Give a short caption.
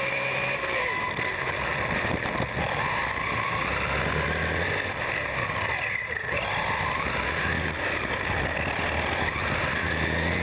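Brushless electric motor and drivetrain of a Traxxas RC truck whining, rising and falling in pitch again and again as the throttle is squeezed and released. Steady tyre and road noise runs underneath.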